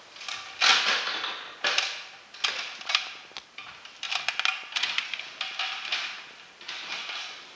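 Handling and movement noise from someone filming while moving about a room: an irregular string of rustles, knocks and creaks, the loudest about half a second in.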